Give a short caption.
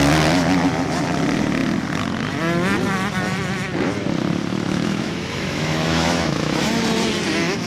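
Several motocross dirt bike engines revving hard.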